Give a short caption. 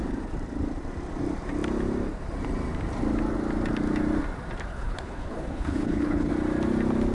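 Motorcycle engine running under way on a wet road.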